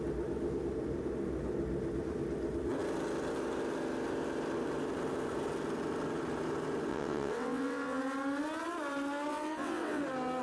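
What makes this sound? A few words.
motorcycle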